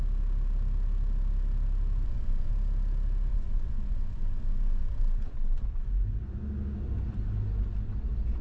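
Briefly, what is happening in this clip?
Toyota Land Cruiser 70's 1HZ inline-six diesel driving on a dirt road: a steady low engine drone and tyre rumble that swells and dips a few times, with occasional light knocks.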